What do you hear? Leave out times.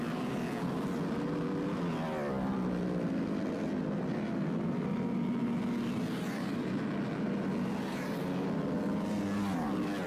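Several flat track racing motorcycles lapping, loud and continuous.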